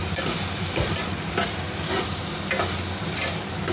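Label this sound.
stirring spoon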